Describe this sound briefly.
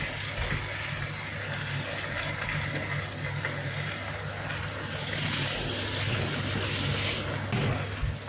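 Chopped mallow leaves poured into a pot of food frying on the hob, with a soft sizzle and rustle over a steady low hum.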